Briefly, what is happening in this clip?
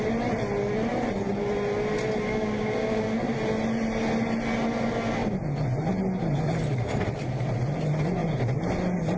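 Peugeot 208 T16 R5 rally car's 1.6-litre turbocharged four-cylinder engine at full racing speed, heard from inside the cockpit.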